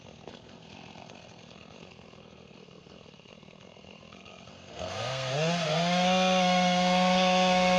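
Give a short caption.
Gas chainsaw bucking an oak log into blocks.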